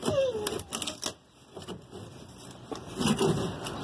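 Old fiberglass patch being pulled up by hand from a boat floor, crackling and snapping in a run of short sharp clicks as it tears away, with a louder cluster of cracks near the end.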